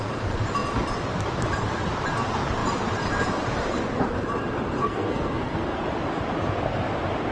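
Small mountain stream rushing steadily over stones and fallen wood in little cascades.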